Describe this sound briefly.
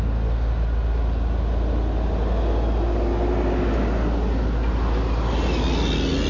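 Steady low engine rumble and road traffic noise.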